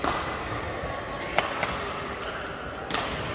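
Badminton rally: rackets striking the shuttlecock with sharp hits, roughly one every second and a half, ringing briefly in a large sports hall over steady background hall noise.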